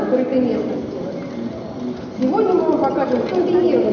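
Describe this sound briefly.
Voices talking in a large indoor hall, with a single horse trotting in harness on sand, pulling a light carriage.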